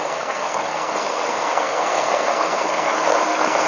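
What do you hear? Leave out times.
Diesel engine of a vintage coach running with a clattery note as it moves slowly past.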